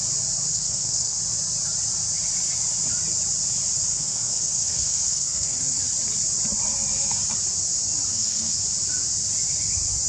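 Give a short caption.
Steady high-pitched insect chorus, with a low rumble beneath.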